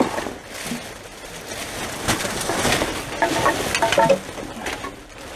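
Plastic rubbish bags and loose garbage rustling and crinkling as they are rummaged through by hand, with irregular crackles and a few short high squeaks in the middle.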